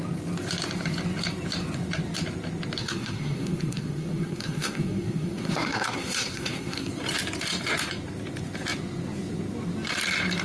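Irregular small clicks and taps of metal and plastic parts being handled while a Damper freeline skate is assembled by hand: wheel, bolts and plastic spacers knocking against the metal plate. A louder clatter comes about five and a half seconds in, and a brief scraping rustle near the end.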